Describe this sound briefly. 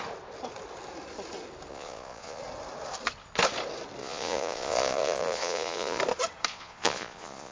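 Skateboard wheels rolling on asphalt, broken by sharp clacks of the board smacking the ground as tricks are popped and landed.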